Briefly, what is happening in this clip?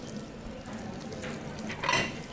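Tap water running into a stainless-steel sink as plates are washed by hand, with several sharp clinks and knocks of crockery against the sink.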